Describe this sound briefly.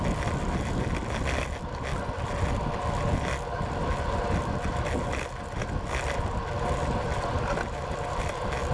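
Steady rush of wind on the microphone of a camera riding on a road bike at about 50 km/h, with the tyres humming on asphalt underneath.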